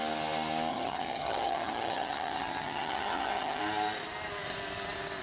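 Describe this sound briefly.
Small gas engine of a stand-up motor scooter running under throttle.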